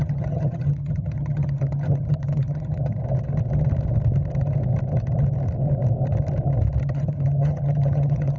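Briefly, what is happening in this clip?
Steady rumble of a gravel bike's tyres rolling over a dirt trail, heard close up through a handlebar-mounted camera.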